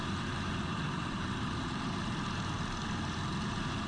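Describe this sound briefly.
Savage Outback light aircraft's piston engine and propeller running steadily in flight, a loud, even drone with no change in pitch.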